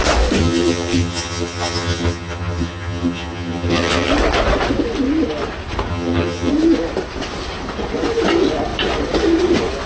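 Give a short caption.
Uzbek double-crested pigeons cooing softly in a loft.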